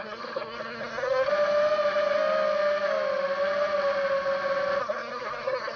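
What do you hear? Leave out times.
Brushless motors of a ZMR 250 racing quadcopter with 2208 motors whining steadily in flight.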